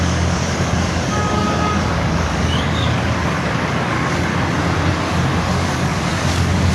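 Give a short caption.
Steady street traffic, cars and motorcycles passing on a busy multi-lane road, with a continuous low rumble of engines and tyres.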